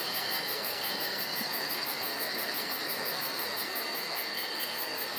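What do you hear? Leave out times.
Crickets chirping in a steady chorus with a fast, even pulse.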